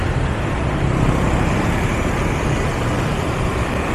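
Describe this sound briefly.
Steady city street traffic noise heard while moving through it: a continuous mix of vehicle engines and road noise.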